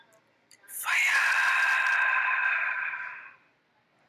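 A loud, high-pitched scream starting about a second in, held on one steady pitch for about two and a half seconds and fading out, after a few faint clicks.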